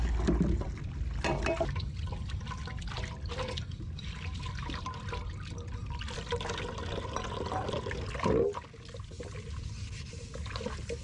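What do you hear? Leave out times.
Dishes washed by hand at an outdoor tap: water running and splashing in an aluminium basin while a sponge scrubs a plate and a pot.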